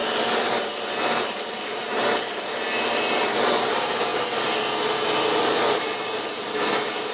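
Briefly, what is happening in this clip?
Table saw running steadily with a high whine while a kiteboard core is pushed along the fence through the blade.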